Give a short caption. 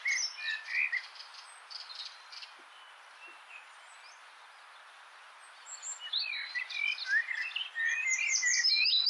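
A songbird singing long, varied warbling phrases, four of them with pauses between.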